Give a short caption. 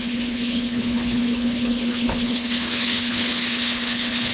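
Sliced mushrooms sizzling as they fry in oil in a nonstick pan, a steady hiss with a steady low hum underneath.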